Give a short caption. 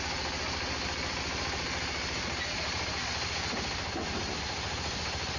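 Large band sawmill running steadily, its wide blade cutting a rain tree log into slabs, with a constant low machine hum under the sawing. One sharp knock late on.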